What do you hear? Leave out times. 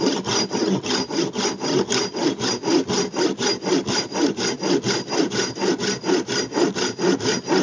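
Silky Gomboy folding pull saw cutting through a small branch by hand, with rapid, even back-and-forth strokes.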